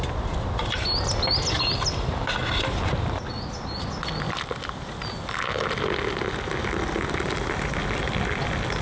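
Boiled water poured from a metal billy can into a wooden kuksa cup, a steady splashing trickle from about five seconds in. Before it, a few sharp clicks and knocks as the hot pot is lifted and handled on a stick.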